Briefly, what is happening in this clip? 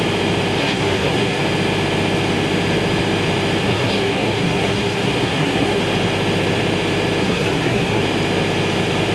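Steady engine drone with a constant hum, holding the same level throughout.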